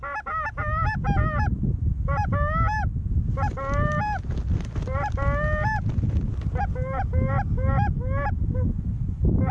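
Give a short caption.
Canada goose honks and clucks in rapid runs, with brief pauses between the runs, over a low rumble of wind on the microphone.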